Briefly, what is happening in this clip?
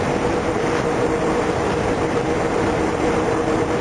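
Twin brushless electric motors and propellers of a Multiplex TwinStar II RC plane running steadily in flight, a steady whine in two pitches, heard from a camera on board under heavy wind rush over the microphone.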